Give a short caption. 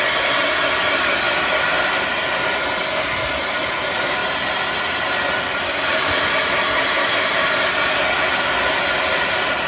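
Handheld hair dryer running steadily, blowing over freshly applied chalk paste to dry it: a steady airy rush with a motor whine.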